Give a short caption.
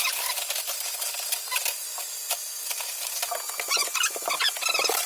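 Fast-forwarded sound of vinyl-wrap work on an ATV: sped-up voices and handling noise turned into high, squeaky chipmunk-like chatter with many quick clicks.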